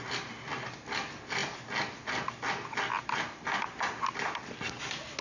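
Toothed curtain drive belt being pulled hand over hand through an aluminium curtain track, rubbing along the channel in a quick series of rasping strokes, about two to three a second, with a few short squeaks between about two and a half and four and a half seconds in.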